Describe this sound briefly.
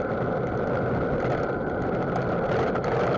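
Mountain bike riding over a sandy dirt trail, heard from a camera carried by the rider.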